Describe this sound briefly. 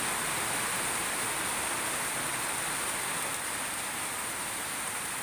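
Heavy rain pouring on leaves, grass and wooden boards.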